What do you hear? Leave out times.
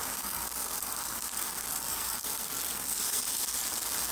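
Egg and shredded-ham toast fillings frying on a flat-top griddle, sizzling steadily over a low, constant hum.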